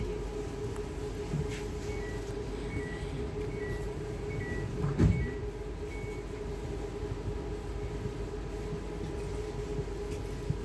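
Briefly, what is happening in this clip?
Inside an ES2G Lastochka electric train: the car's steady hum over a low rumble, with two sharp knocks and a run of short high beeps in the first part.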